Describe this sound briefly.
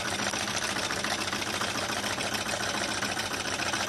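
Small Stirling engine heated by four candles running steadily, its moving parts clattering in a fast, even rhythm, with an occasional louder click.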